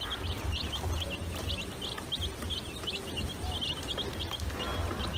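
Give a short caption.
Ducklings and chicks peeping faintly and continually, with a few soft knocks in between.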